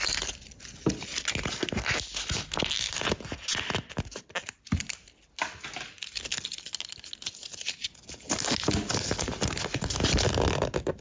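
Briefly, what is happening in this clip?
Thin plastic wrapping and paper of a Kinder Joy toy capsule being crinkled and torn open by hand, with small sharp clicks. The sound comes in irregular bursts with a few short pauses.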